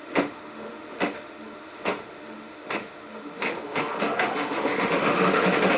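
Brother Stellaire embroidery machine starting to stitch again after a bobbin change: a few slow needle strokes about a second apart, then speeding up into a steady fast stitching run with a rising motor whine.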